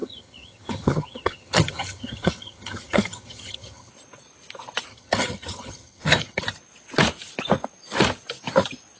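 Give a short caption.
A large blade chopping at the base of a bamboo clump to cut out young bamboo shoots.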